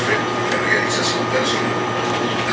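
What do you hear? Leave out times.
Steady electrical hum of a small eatery's appliances, with scattered short crackles as crispy fried empanadas are bitten and chewed.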